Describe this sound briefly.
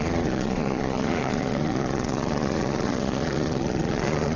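Lawn mower engine running steadily at constant speed, loud and close.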